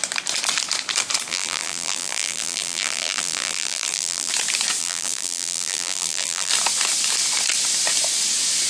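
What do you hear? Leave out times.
A foil sachet crinkles and tears.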